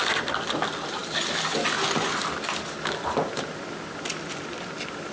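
Light handling noise: rustling and small clicks as LED backlight strips are moved and laid on a TV's reflector panel, busier for the first couple of seconds and then quieter.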